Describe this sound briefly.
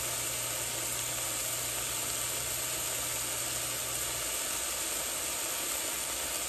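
Bacon frying in a cast iron skillet, with a steady sizzle.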